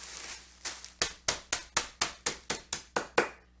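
A wooden rolling pin whacking graham crackers in a ziplock plastic bag to crush them into crumbs: about a dozen sharp, even blows at roughly four a second, starting about a second in after a short rustle of the bag and stopping shortly before the end.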